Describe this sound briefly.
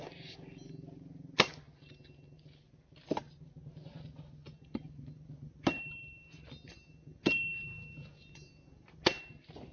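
Machete chopping dry sticks for firewood.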